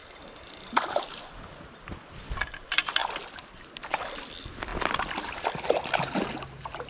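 Hooked brown trout splashing and thrashing at the surface of a creek as it is reeled in to the net, over the steady rush of the stream. The splashes come thicker and louder in the second half.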